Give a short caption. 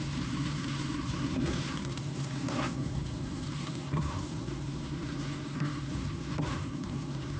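Food sizzling in a frying pan as it is stir-fried, with sharp knocks of the utensil against the pan at irregular intervals, about a dozen in all.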